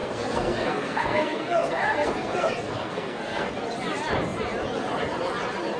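Spectators in a hall talking and calling out over one another, a steady mix of many voices with no single voice standing out.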